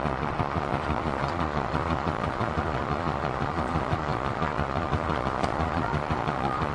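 Small fishing boat's engine running steadily at a constant speed, a dense, even chugging with no change in pace.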